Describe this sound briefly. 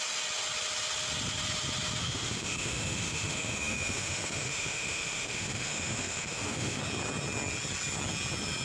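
Angle grinder with a thin cut-off disc cutting into steel angle iron: a steady high whine with rough grinding noise while the disc bites. It starts abruptly, and its pitch dips and recovers a few times.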